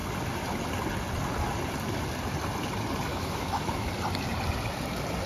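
Shallow stream running over rocks, a steady rush of water.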